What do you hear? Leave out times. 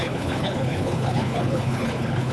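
Mini dal mill running steadily, its electric motor giving a constant loud hum.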